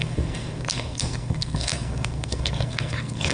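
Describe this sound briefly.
Plastic shrink wrap being peeled and torn off a smartphone box: scattered crinkles and crackles.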